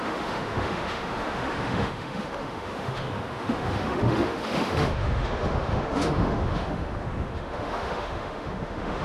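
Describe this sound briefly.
Sea water sloshing and lapping around a person wading chest-deep, with wind buffeting the microphone.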